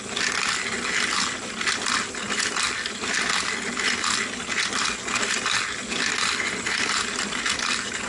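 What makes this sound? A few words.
marble machine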